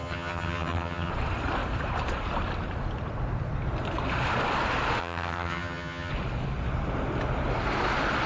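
Lake waves washing onto the shore, swelling twice, about four and a half and seven and a half seconds in, over a steady low rumble of wind on the microphone.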